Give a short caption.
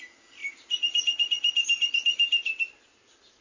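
Bird calls: a few quick, high, falling chirps.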